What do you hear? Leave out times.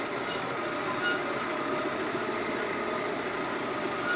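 John Deere 5090E tractor's four-cylinder diesel engine running steadily under way, heard from inside the closed cab, with a few faint ticks scattered through.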